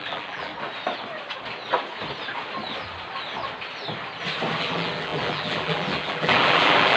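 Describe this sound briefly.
Birds chirping steadily, with scattered knocks and thuds of plastic jerrycans being handled.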